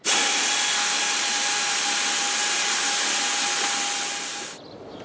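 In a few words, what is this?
power driver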